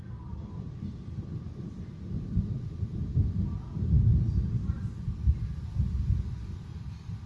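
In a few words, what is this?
thunder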